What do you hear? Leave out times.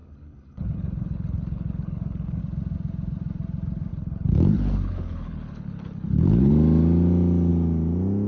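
A Honda Acty kei mini truck's small three-cylinder engine, breathing through a Giga N1 aftermarket exhaust, passes close by and accelerates away.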